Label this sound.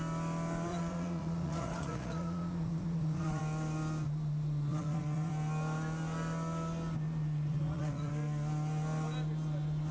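rally car engine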